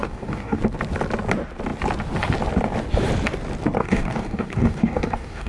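Small screwdriver working a stubborn plastic retaining clip on a car door panel's window switch and handle assembly: irregular plastic clicks, taps and scrapes as the clip is pressed in and the assembly is worked loose.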